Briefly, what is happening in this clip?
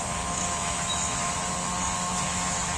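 Freight train of open wagons running past with a steady rumble.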